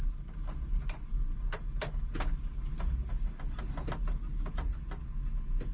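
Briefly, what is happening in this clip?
Scattered small clicks and taps of cables and plug connectors being handled and fitted, over a steady low hum.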